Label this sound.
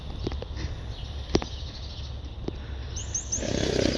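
horse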